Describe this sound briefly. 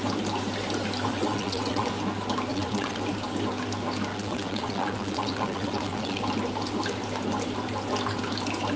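Aquarium water trickling and bubbling steadily, full of small splashy ticks, over a low steady hum.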